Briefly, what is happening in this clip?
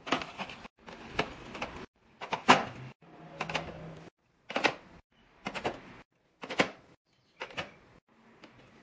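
Groceries and packaging handled into clear plastic organizer bins: rustling paper towel and crinkling wrappers, with clicks and clinks of aluminium drink cans and plastic set down, in short bursts with pauses.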